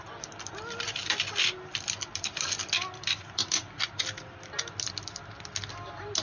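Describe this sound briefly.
Quick, irregular plastic clicks and taps as a clear acrylic nail tip stand and its metal tip holders are unpacked from a plastic bag and handled on a tabletop.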